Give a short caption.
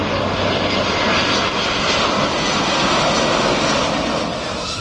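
Jet airliner engines on a runway, several aircraft heard in turn, running loud and steady.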